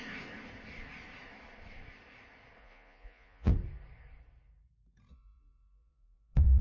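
A car boot lid slammed shut with one sharp thud about three seconds in, after a fading wash of noise. Near the end a sudden loud, deep boom starts and keeps rumbling.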